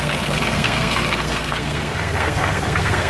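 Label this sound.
deep frying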